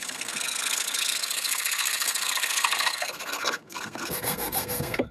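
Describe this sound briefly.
Hand saw cutting through Schedule 40 PVC pipe: a few knocks.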